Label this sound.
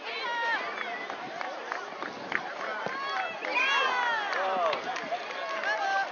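children shouting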